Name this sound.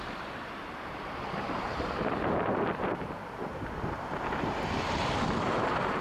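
passing traffic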